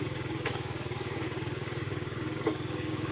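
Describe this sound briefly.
Motorcycle engine running at a steady speed while being ridden.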